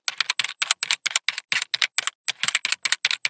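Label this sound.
clicking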